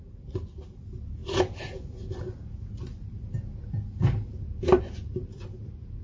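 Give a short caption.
Kitchen knife slicing okra pods on a cutting mat: sharp, irregular knocks of the blade against the mat.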